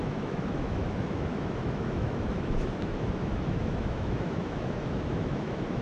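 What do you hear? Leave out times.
Shallow rocky stream flowing over riffles: a steady rush of water.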